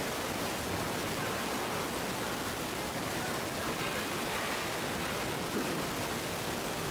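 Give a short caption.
Ice hockey rink ambience.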